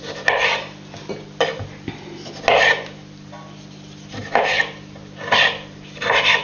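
Kitchen knife cutting cherry tomatoes on a bamboo cutting board: about seven short, sharp knocks of the blade against the wood, spaced irregularly about a second apart, over a faint steady hum.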